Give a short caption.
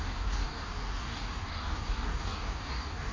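Outdoor ambience: a steady hiss over a low rumble, with faint high chirps repeating in short runs and a few light ticks.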